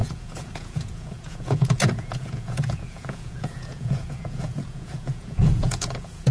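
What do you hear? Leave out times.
Scattered clicks and knocks of hard plastic as a Renault Clio 1 door trim panel is handled and pressed into place on the door.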